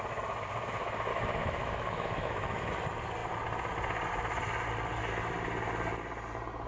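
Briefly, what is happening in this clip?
Large transport helicopter flying low, with a rapid rotor beat and a steady engine hum.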